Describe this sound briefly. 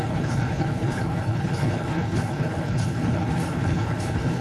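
Bryant 926 two-stage gas furnace running in low-stage heat: a steady mechanical hum from its inducer draft motor and burning burners.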